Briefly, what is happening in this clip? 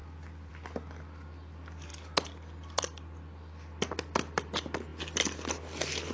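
Paper sheets being handled by hand.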